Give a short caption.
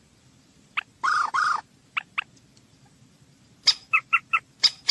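Moorhen calling: repeated quick runs of short, sharp, high notes, a few at a time.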